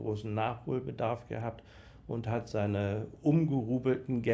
Produktion: Deutschlandradio Kultur/Norddeutscher Rundfunk 2009
Lubeck, Germany, 8 August 2009